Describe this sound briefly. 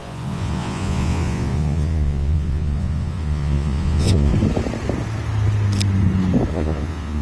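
Cars driving slowly past one after another at low revs, each engine note swelling and fading as it goes by. There are three sharp clicks over the top.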